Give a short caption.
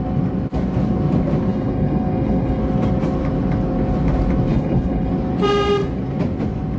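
Narrow-gauge locomotive running steadily, heard from its cab.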